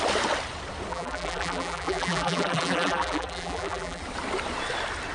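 Ocean surf: waves washing in with a hiss that swells twice, the second swell the louder, with a few faint high chirps over it.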